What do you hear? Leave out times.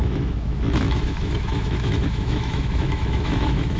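Wind buffeting the microphone of a handlebar camera on a moving road bike, with tyre noise under it. The tyres roll over brick pavers.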